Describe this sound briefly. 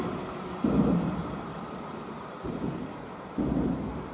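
Electric passenger train running through the station.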